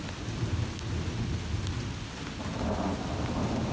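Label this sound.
thunder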